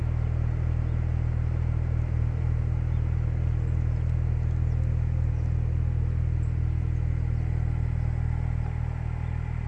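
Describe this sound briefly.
A 2014 Porsche 911 Turbo S's twin-turbocharged 3.8-litre flat-six idling steadily, its tone stepping slightly a few times.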